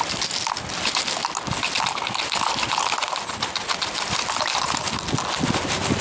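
Dozens of small plastic mixer knobs and fader caps poured from a plastic bag into a plastic tub, clattering in a rapid, irregular run of clicks and knocks.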